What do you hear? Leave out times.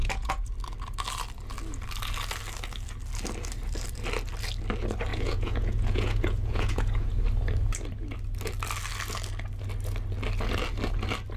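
Close-miked crunching and chewing of crispy fried chicken and taco shells, with irregular crackly bites throughout.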